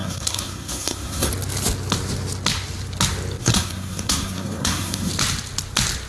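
Dry dead spruce wood being broken up by hand: a series of sharp cracks, about two a second.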